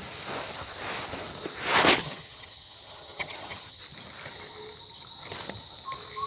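A steady, high-pitched chorus of forest insects at several pitches at once. A short, sharp noise cuts through it about two seconds in.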